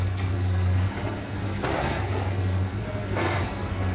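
Komatsu hydraulic excavator's diesel engine running steadily while it demolishes a building, with two loud crashes of rubble about a second and a half apart.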